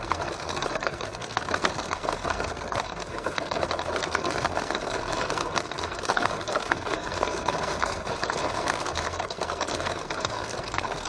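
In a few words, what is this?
hail on car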